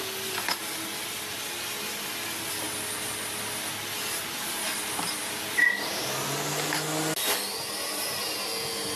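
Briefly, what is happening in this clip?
A tool working wood with a steady rasping, scraping noise and a few sharp knocks.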